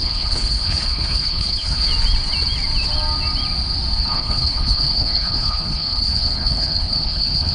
path of seasons, april meadow, piramida - wet grass